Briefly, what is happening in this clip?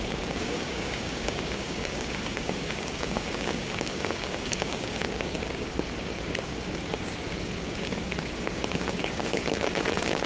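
Steady rain falling on a surface, with scattered drops ticking.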